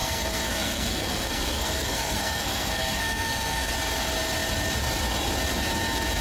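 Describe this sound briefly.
Handheld hair dryer running steadily, blowing air over alcohol ink on paper: an even rush of air with a steady motor whine.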